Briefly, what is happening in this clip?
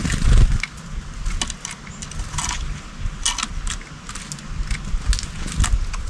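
Irregular sharp taps and clicks of a nuthatch and a blue tit pecking at food and moving on a wooden bird feeder, with a few dull thumps.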